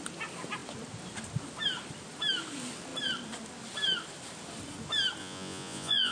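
An animal's high-pitched squeaky call, repeated six times about once a second, each call a short downward slide in pitch; the last is the loudest.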